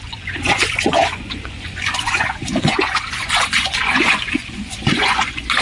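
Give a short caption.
Water splashing and trickling off a cast net as it is hauled up out of the river into a wooden boat.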